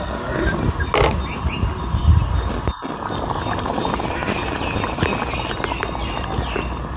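Chicken and drumstick curry simmering in an aluminium pot, faintly bubbling, against a quiet outdoor background with a few short, sharp sounds. There is a brief dropout about two and a half seconds in.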